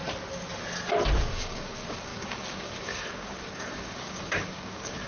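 Kitchen handling noises as grilled steak is laid onto a baguette on a wooden cutting board: a knock with a dull thump about a second in and a short sharp click a few seconds later, over a faint steady hiss.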